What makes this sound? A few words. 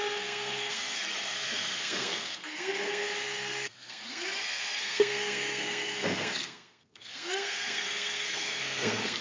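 drill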